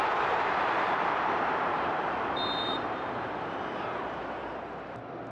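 Stadium crowd noise, loud at first after a chance in front of goal and dying away steadily. A short high whistle sounds about halfway through.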